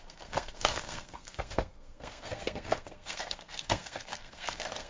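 Crinkling and crackling of the plastic wrapping and cardboard of a sealed baseball card box being unwrapped and opened, then the wrapped packs inside rustling as hands dig into them. Irregular crackles with small clicks and taps throughout.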